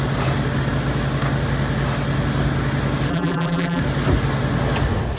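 Car engine idling steadily with the clutch pedal held down, running quietly with no grinding from the newly replaced clutch release bearing. The engine is switched off about five seconds in and its hum dies away.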